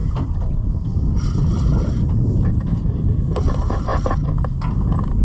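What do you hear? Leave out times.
Wind buffeting the microphone over the low wash of water against a small fishing boat at sea, steady throughout.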